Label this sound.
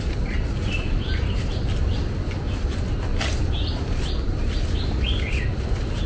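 bird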